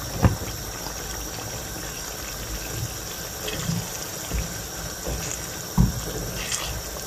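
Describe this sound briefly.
A wooden spatula stirs a thick, watery dates pickle in a pan, with a few soft knocks against the pan, over a faint steady hiss.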